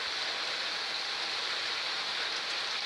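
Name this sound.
rain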